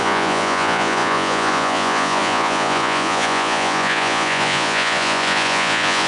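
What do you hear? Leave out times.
A 2400 mm toilet paper rewinder machine running: a steady, even mechanical noise from its rollers and the tissue web unwinding off the jumbo parent rolls.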